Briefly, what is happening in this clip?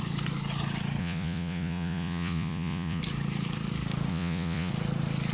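Pickup truck engine running steadily at low revs as the truck crawls away, a continuous low drone, with a few light footsteps on wet ground.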